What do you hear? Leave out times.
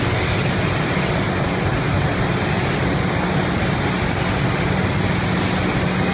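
Steady hiss of compressed air and paint from an automotive spray gun laying on the colour coat, over a constant low machine hum.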